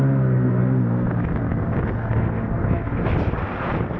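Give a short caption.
Sea-Doo Spark Trixx jet ski's three-cylinder Rotax engine running hard, its pitch rising and falling again and again as the throttle is worked through tight carving turns. The rush of water spray runs over it.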